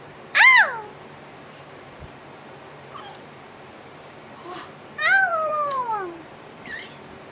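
A one-year-old baby's high-pitched vocal squeals: a short one that rises and falls about half a second in, and a longer one that slides down in pitch about five seconds in.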